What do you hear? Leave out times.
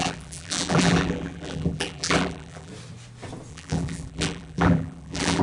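Cordless Milwaukee 16-gauge finish nailer driving nails into wooden window trim, a sharp snap with each shot, fired many times at uneven intervals, along with knocks of the trim boards being handled.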